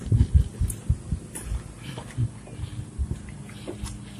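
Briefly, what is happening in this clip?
Dog walk on a leash along a paved road: scattered light clicks and soft thumps of footsteps and of a hand-held phone being carried, over a faint steady low hum.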